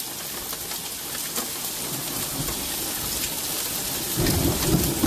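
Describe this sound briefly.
Heavy rain and hail pelting down steadily on cars and paving.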